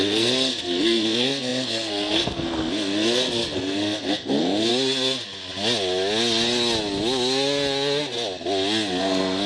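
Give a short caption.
Motorcycle engines revving up and down over and over.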